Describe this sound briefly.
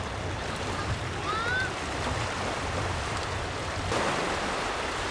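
Small waves washing onto a stony tidal beach, a steady rush of surf.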